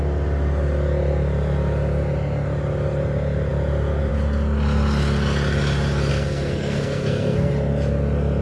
Sound effects > Other mechanisms, engines, machines
woodchipper in use . about 5 minutes processing medium sized brush, branches, small logs. recorded with iphone app.
logging, machinery, MOTOR, woodchipper